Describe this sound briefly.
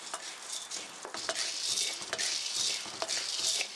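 Coffee beans being hand-roasted in a metal pan and stirred with paddles: a steady scraping hiss of beans moving over the metal, with many small clicks as the beans rattle.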